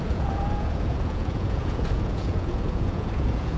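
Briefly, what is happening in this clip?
Steady city street ambience: a low rumble of road traffic.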